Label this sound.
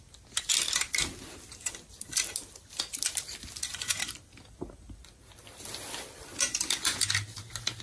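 plastic bag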